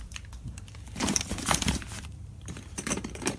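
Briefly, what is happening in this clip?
Rustling and crinkling as items are handled and shifted inside a soft rolling tote bag's main compartment, with scattered light clicks and knocks.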